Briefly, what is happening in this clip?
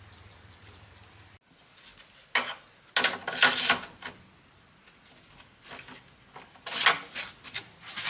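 Irregular clatter of knocks and scrapes from hard objects being handled or worked, in bursts with quieter gaps between.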